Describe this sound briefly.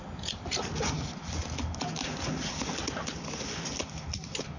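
Scissors snipping through a chicken's wing feathers as the wing is clipped: a run of sharp separate clicks.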